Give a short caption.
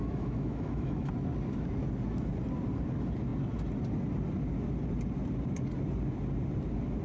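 Steady low cabin noise of an Airbus A320 in flight, engine and airflow noise heard from a window seat.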